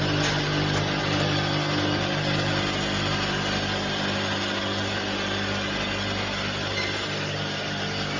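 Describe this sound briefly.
Automatic bottle filling and capping line running: a steady hum of motors and conveyors.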